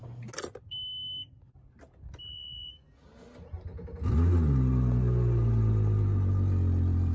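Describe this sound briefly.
Two short high beeps.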